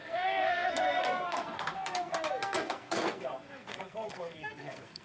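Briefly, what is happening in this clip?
Ballplayers shouting and calling out across the field in long, drawn-out calls.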